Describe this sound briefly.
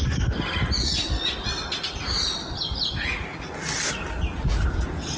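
Small birds chirping in quick, short calls.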